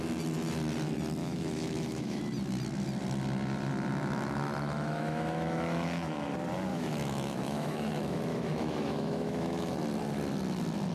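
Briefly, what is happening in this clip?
Several 110 cc kart engines running hard as the karts race round a dirt track. Their pitch rises and falls with overlapping revs as they accelerate out of the corner and pass.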